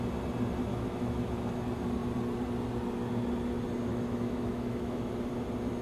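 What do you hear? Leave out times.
Airliner flight simulator cockpit filled with a steady, unchanging drone with a few held low hum tones.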